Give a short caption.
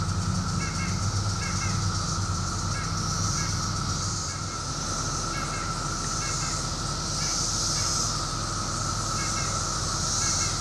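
Steady, high drone of a cicada chorus, with birds chirping in short repeated notes and a low hum underneath.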